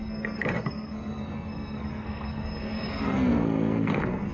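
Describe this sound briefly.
EGO SNT2100 cordless single-stage snow blower running at full speed through heavy wet snow: a steady electric motor hum with a thin high whine.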